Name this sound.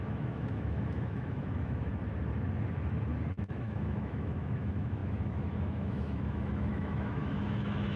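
engine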